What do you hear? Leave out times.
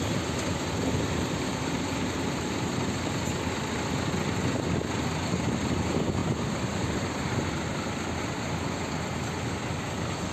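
Steady rumble of large coach buses' diesel engines idling.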